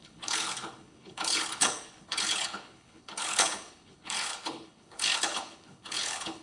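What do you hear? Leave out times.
Small hand ratchet clicking in short strokes as a bolt is run in on a motorcycle frame's footrest bar mount.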